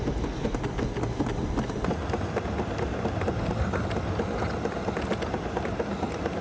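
Vehicle driving over a bumpy grass field, heard from inside the cab: a continuous rumble thick with rattles and knocks from the body and suspension.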